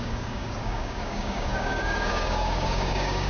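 Car engine and road noise heard from inside the cabin while creeping along in slow traffic, a steady low hum that swells a little around the middle.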